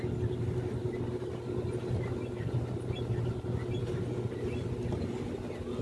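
Theme-park ride car's motor running at a steady speed as the car travels along its guide-rail track, an even hum with rumble underneath.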